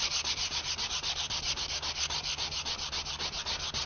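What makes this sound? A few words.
hand sanding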